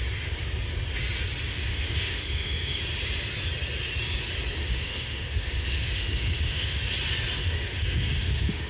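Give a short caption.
Loaded coal cars of a long freight train rolling past, a steady low rumble of wheels on rail with high-pitched steel wheel squeal.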